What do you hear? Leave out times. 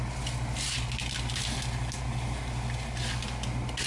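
Spice shaker bottles being shaken over a raw chicken: several short bursts of rattling and sprinkling.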